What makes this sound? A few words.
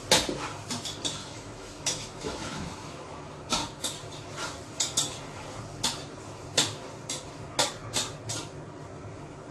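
tongs and pot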